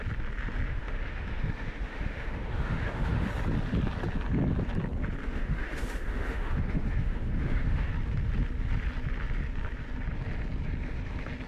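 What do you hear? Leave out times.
Wind noise on the microphone over a Specialized Epic 8 Evo mountain bike rolling along a dirt and gravel trail: steady tyre and trail noise with scattered knocks and rattles as it rides over bumps.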